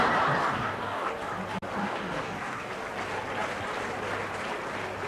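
Live audience applauding, loudest at the start and then settling to a steady clapping. There is a brief dropout about one and a half seconds in.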